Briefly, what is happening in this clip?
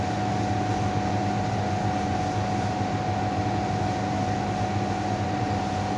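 Steady hum and hiss with a constant high-pitched tone, unchanging and without any breaks.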